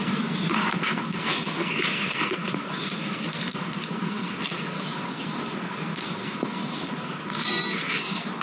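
Light plastic clicks and handling noise as a Cardo intercom mounting plate is turned over and fingered, with one sharp click about six and a half seconds in. A few faint high chirps come near the end.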